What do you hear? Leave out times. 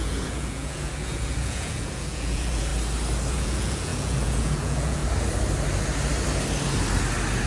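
Street traffic.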